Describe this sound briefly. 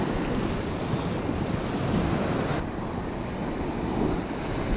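Sea surf washing over rocks, with wind buffeting the microphone.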